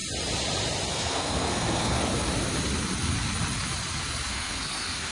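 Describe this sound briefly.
Steady rushing of wind over the microphone on a high-speed zip line ride at around 60 mph, with the faint steady whine of the trolley running along the steel cable.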